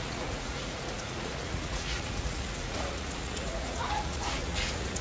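Steady rain falling, a continuous patter of drops on the ground and surroundings.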